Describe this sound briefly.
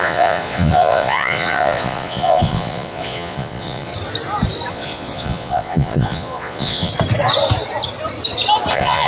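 Basketball being dribbled and bouncing on a hardwood gym floor in irregular sharp thuds, echoing in a large hall.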